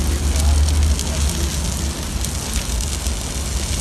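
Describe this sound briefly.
Ham sizzling on a hot charcoal grill, a steady hiss with a few sharp pops and crackles.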